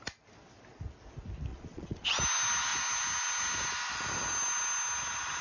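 A Milwaukee M18 2902 cordless hammer drill/driver runs free with no load in its low-speed range, a steady motor whine for about four seconds that starts quickly and stops abruptly. Before it come a few sharp clicks as the 5.0 Ah battery pack is snapped on, then handling of the tool.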